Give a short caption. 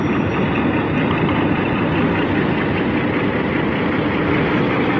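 Diesel locomotive engine running heavily as the train pulls away, growing slightly louder.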